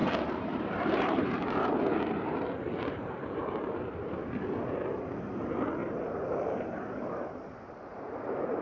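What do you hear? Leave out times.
The twin General Electric F404 turbofan engines of a Swiss F/A-18C Hornet jet fighter in display flight, a continuous loud jet roar.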